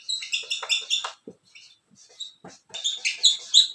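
Felt-tip marker squeaking on a whiteboard as words are written: short high squeaks with small taps between them, in two bursts, one about half a second in and one near the end.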